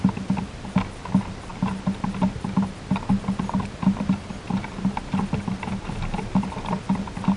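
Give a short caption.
Mourning doves and a dark-eyed junco pecking seed off a wooden bird table.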